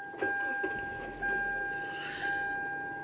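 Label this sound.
car chime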